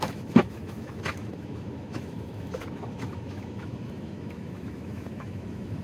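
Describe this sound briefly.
Cast net and catch being handled in a wooden boat.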